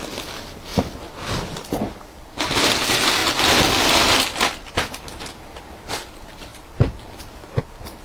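Cloth garments rustling as they are handled, picked up and laid out on a floor, with the loudest rustle about two and a half to four seconds in. A few soft knocks, and a sharp thump about six and a half seconds in.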